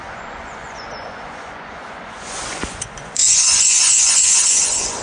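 Fly reel's click-and-pawl check ratcheting as line is wound in, a rapid high clicking that starts suddenly about three and a half seconds in and eases off near the end, over a steady low background hiss.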